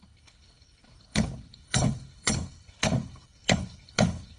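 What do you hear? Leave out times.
A knife chopping on a wooden cutting board.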